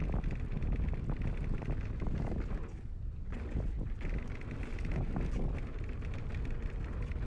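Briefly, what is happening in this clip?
Mountain bike descending a rough bike-park trail.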